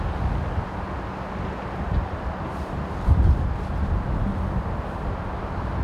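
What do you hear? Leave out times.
Wind buffeting the microphone in gusty low rumbles throughout.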